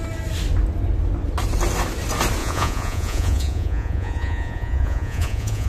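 A rooster crowing, with calls near the start and again about two-thirds of the way through.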